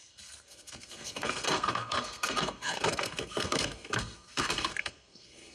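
Plastic radiator cooling fan and shroud assembly of a 2012 Subaru Forester knocking, clattering and scraping against the radiator and engine bay as it is slid up and out. The clatter starts about a second in and runs as a rapid string of knocks for about four seconds.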